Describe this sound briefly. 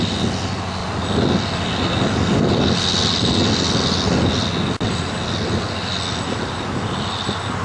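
Self-propelled Dewulf Mega R3000 potato harvester at work, its diesel engine running with a steady drone, with irregular louder swells and a few short knocks.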